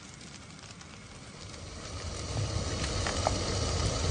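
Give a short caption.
Tea kettle whistling.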